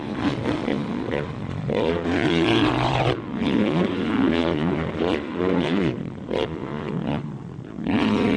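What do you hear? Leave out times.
Motocross dirt bike engine revving up and down over and over as the throttle is opened and closed through jumps and turns.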